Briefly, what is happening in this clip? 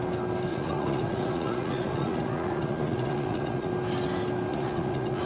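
Steady background hum and hiss with a constant low tone running through it, unchanging throughout, with no distinct events.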